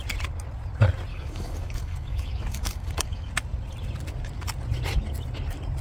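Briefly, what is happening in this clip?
Fingers scraping and raking through loose, gritty soil and pebbles, giving many small irregular clicks and crackles.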